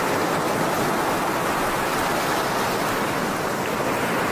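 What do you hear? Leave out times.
Sea waves washing onto a shore: a continuous rush of surf that swells louder and fades again several times.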